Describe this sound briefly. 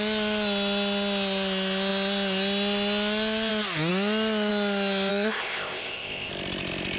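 Chainsaw revving up into cuts and dropping back between them, cutting wood.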